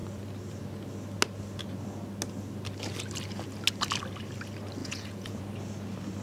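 Hands swishing and rinsing leaves in water in a steel bowl: small splashes and drips, busiest around the middle, with a few sharp clicks.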